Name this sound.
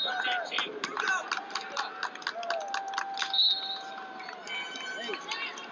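whistle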